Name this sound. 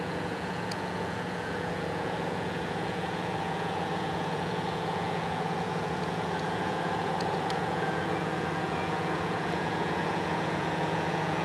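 paramotor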